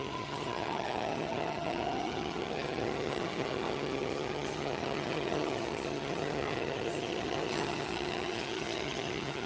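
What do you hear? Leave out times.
R142A subway train pulling out of the station with a steady rumble. Its electric traction motors whine in tones that glide and shift in pitch as it gathers speed.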